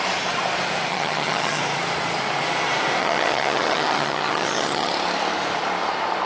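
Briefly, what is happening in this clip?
Military transport helicopter hovering and moving low: a steady rotor and turbine noise, with road traffic passing early on.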